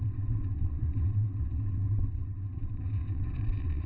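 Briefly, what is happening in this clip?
Wind rumbling steadily on the microphone of an action camera on a moving bicycle.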